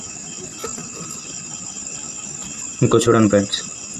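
Low background with a steady high-pitched buzz. About three seconds in, a man's voice makes a short sound or word lasting about half a second.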